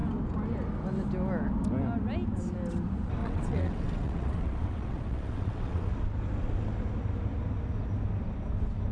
East Village, Calgary, AB, Canada - King Eddy - Heart
This is my Village
Tomas Jonsson